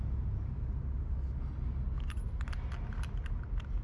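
A hand tube wrench turned by a bar clicking and rattling, metal on metal, as it tightens the retaining nut of a wire cup brush on a brushcutter shaft: a quick run of sharp metallic clicks in the second half. A steady low rumble continues in the background.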